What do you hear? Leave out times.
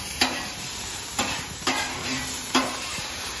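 Metal griddle scraper pushed across the hot steel top of a Camp Chef flat top griddle in about five sharp scrapes, over steady sizzling of grease and liquid. The griddle is being scraped clean after the bacon and sausage.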